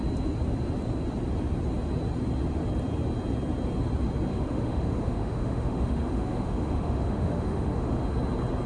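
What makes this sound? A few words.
city noise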